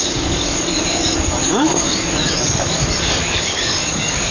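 Open-air field ambience: scattered bird chirps over a steady high-pitched hiss, with a brief distant shout about two seconds in.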